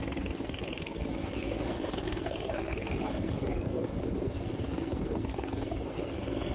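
Patrol boat's engine running steadily, with rushing wind and sea noise over it.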